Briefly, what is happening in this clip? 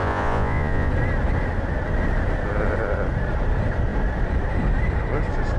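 Indian FTR1200's V-twin engine running as the motorcycle is ridden and slowed to turn off the road.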